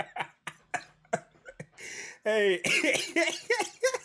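A man laughing hard in quick breathy bursts, about four a second, that trail off. About two seconds in comes a loud, drawn-out burst of voice with a falling pitch.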